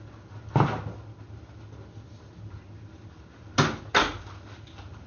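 Three sharp clunks, one about half a second in and two close together near three and a half seconds in, over a steady low hum.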